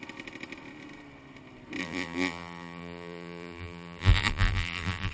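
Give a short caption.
Two-stroke Honda CR85 dirt bike engine running at low speed.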